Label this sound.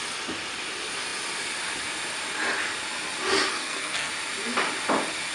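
tap water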